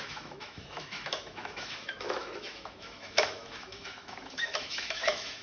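Plastic clicks and knocks from a child's toy plush-stuffing machine being handled and worked, irregular, with one sharp knock about three seconds in.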